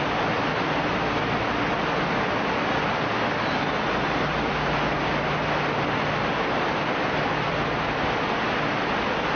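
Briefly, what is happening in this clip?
A loud, steady rushing noise that never changes, with a faint low hum coming and going beneath it.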